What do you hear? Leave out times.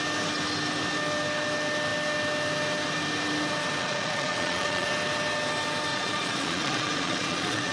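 Wood-door CNC router running, with a steady whine from its spindle motors over dense machining noise.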